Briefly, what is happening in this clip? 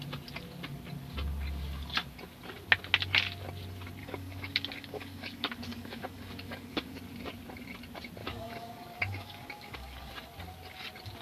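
Chewing and biting of fried chicken and sweet potato fries, with scattered small clicks and crackles.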